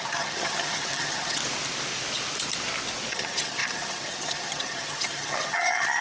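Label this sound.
rooster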